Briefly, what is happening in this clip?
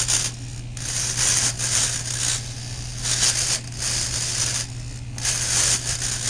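RC servos in a model airplane's fuselage buzzing in repeated short bursts as they swing the control surfaces back and forth, over a steady low hum.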